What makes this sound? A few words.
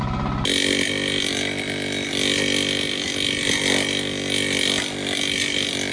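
mini excavator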